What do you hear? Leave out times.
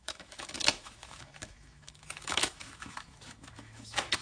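Tarot cards being shuffled and handled by hand: an irregular stream of quick card clicks and flicks.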